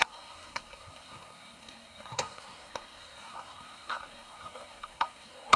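Hand handling the plastic air filter housing and its retaining clips: a run of sharp, irregular clicks and knocks, about seven in all, the loudest just before the end, over a faint steady hum.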